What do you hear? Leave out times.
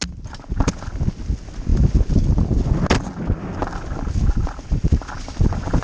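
Mountain bike clattering and rattling over a rough, stony dirt trail at speed, with tyres crunching on dirt and stones in a dense run of irregular knocks. Wind buffets the microphone, giving a low rumble underneath.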